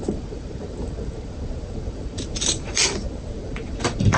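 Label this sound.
scissors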